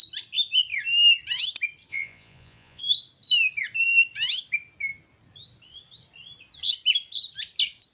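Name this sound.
magpie-robin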